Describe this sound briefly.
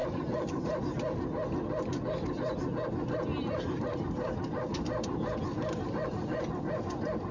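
Airbus A320 hydraulic power transfer unit (PTU) running in a long spell, heard from the cabin: its typical 'barking dog' sound as a rapid, evenly spaced string of bark-like pulses over a low hum. The PTU runs when the green and yellow hydraulic systems differ in pressure, one driving the other.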